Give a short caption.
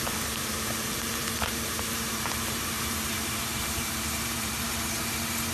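Steady low mechanical hum with a clear tone, typical of a small motor running.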